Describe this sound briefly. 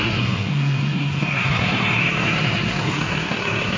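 A motor vehicle's engine running with a steady low hum that fades gradually.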